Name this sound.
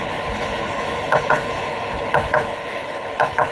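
push button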